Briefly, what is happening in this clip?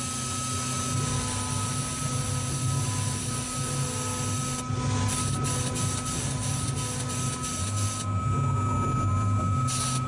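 1325 CNC router's spindle running with a steady whine while its engraving bit cuts lettering into a board. The high cutting hiss stops and starts again many times.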